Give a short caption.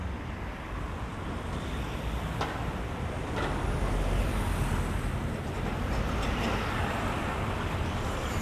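Street traffic with a double-decker bus passing close alongside.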